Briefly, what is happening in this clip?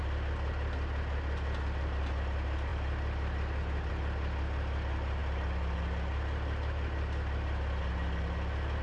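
The CAT C15 diesel of a 2006 Peterbilt 379 running at a steady low idle, heard close to the exhaust stack, as the truck reverses slowly.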